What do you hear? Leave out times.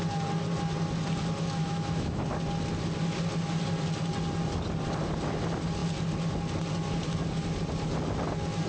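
Tractor engine running at a steady, unchanging drone while pulling an in-line ripper through the ground.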